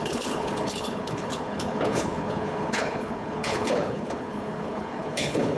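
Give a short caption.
Metalworking on a pickup truck's steel cab.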